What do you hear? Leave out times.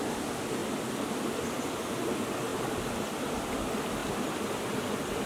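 Shallow rocky stream flowing steadily.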